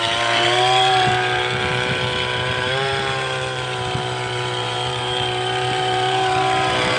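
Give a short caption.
Small two-stroke engine of a motorized backpack sprayer running at high speed while it sprays pesticide mist.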